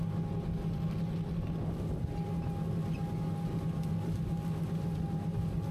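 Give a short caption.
Tractor engine running steadily under load while pulling an in-line ripper, a low drone with a thin steady whine above it.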